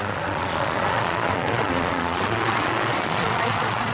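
Road traffic noise: a vehicle passes by, swelling in the middle and easing off, with faint voices underneath.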